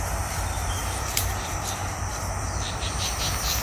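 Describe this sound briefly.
Insects trilling steadily in the bush.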